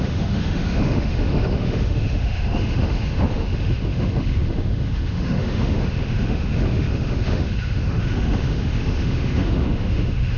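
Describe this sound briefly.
Steady wind rumble on the microphone of a camera riding along on a bicycle, with faint voices of passers-by.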